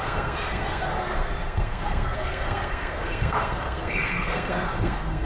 Brillschoul, Rue Zénon Bernard, Esch-sur-Alzette, Luxemburg - schoolyard ambience
Schoolyard of Brillschoul, break, early afternoon
(Sony PCM D50, Primo EM272)